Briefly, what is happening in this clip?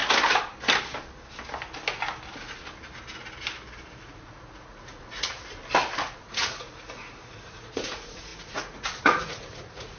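Water splashing in a pot, with scattered clinks and knocks of a utensil against it in short bursts: flour, water and salt being mixed into engrudo, a flour-paste glue.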